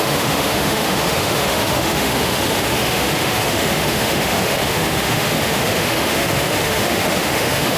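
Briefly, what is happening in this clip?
Valley stream running steadily: an even, unbroken rush of water.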